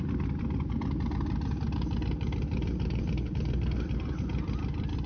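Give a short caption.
Gen 3 5.3-litre V8 with a Truck Norris camshaft, in a 1999 Chevy Silverado, idling steadily, heard close to the exhaust tailpipe.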